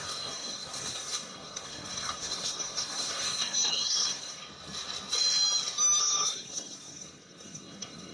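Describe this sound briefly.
Soundtrack of drone footage playing from a TV speaker: a steady hiss with a high whine.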